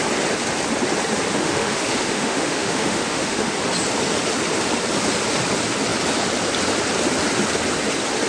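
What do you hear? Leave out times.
Small, fast stream pouring over a low rocky step.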